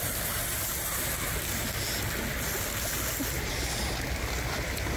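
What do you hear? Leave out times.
Shallow river water flowing steadily over rocks, a constant rushing hiss.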